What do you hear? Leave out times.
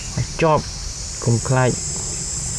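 Insects outdoors keep up a steady, high-pitched buzzing drone. A few short bursts of speech come over it.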